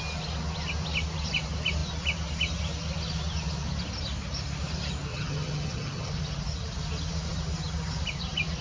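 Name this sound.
bird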